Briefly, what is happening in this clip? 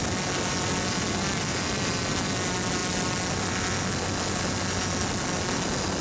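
DJI F-550 hexacopter's electric motors and Graupner e-props running in flight, heard from the camera on board: a steady propeller hum and whine whose pitches drift up and down as the motor speeds change, with a faint steady high whistle above it.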